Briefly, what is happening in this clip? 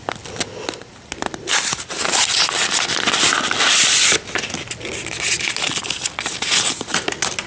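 Paper rustling and crinkling as a folded service schematic sheet is handled, pulled from its envelope and unfolded, with many small crackles.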